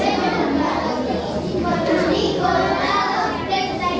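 Many young children's voices talking and calling out at once, a continuous chatter in a large hall.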